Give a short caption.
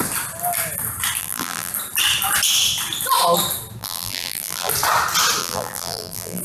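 Table tennis ball clicking sharply off the paddles and the table during rallies, in quick irregular runs of hits with pauses between points.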